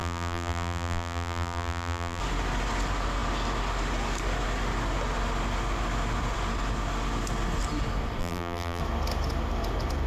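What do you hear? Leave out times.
Vehicle engine running steadily.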